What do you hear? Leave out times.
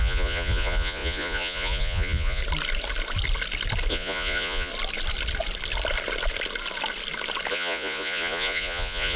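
A small mountain trickle of water running over rocks, a steady splashing hiss.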